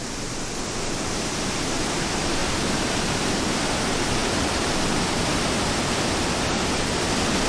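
A 16-metre waterfall, Auttiköngäs, rushing: a steady, even noise of falling water.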